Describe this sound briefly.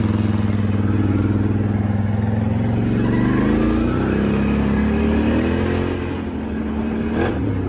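ATV engine running while riding, revving up and falling back several times.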